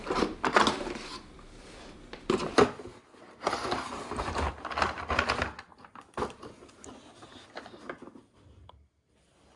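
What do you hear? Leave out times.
Cardboard box and packaging of a plastic dog puzzle toy being handled and crinkled as the toy is worked out of it, a run of rustling and scraping noises.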